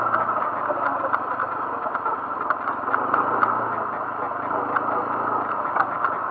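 Kymco MXU 300R quad's single-cylinder engine running at a steady low pace while riding over a bumpy grass track, with frequent faint clicks throughout.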